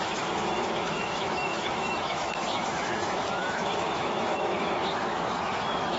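Footsteps on an asphalt path as a person and a small dog walk along, with scattered light clicks and a few faint bird chirps.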